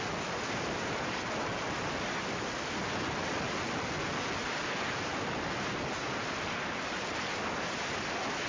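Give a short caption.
Steady rush of wind noise over the microphone of a motorcycle-mounted camera cruising at highway speed, an even hiss with no engine note standing out.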